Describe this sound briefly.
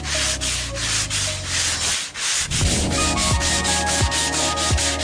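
Sandpaper on a hand sanding block rubbed back and forth over hardwood in quick, even strokes.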